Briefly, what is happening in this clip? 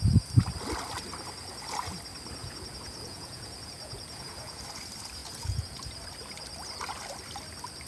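Water sloshing and splashing as a person wades through a shallow muddy lagoon and sweeps a wooden-framed fishing sieve through the water.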